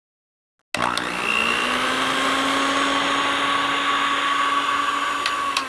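Electric hand mixer whipping egg whites and sugar for meringue in a glass bowl. It switches on about half a second in and runs with a steady motor hum. Near the end there is a click, and the motor winds down with its pitch falling.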